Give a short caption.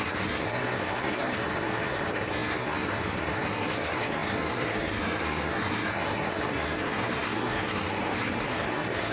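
G-scale model trains running on their track: a steady rumble of wheels and motors with a low hum underneath.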